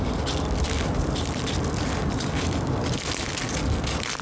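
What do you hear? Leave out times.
Dry, gritty sand-cement chunks crunching and crumbling between fingers, with loose grit and sand trickling down onto a sandy floor. The crunches come irregularly.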